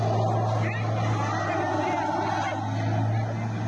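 An SUV's engine running under load at a steady pitch as it is pushed through deep mud, its wheels working to get out of a bogged-down rut. The voices of the people pushing are heard over it.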